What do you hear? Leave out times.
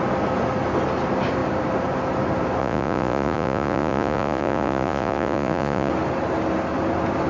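City bus cruising steadily at highway speed, heard from inside the cabin: engine and road noise with a steady hum underneath.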